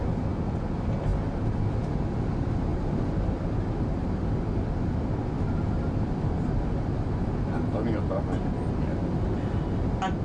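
Steady low drone of a moving coach bus, engine and road noise heard from inside the passenger cabin.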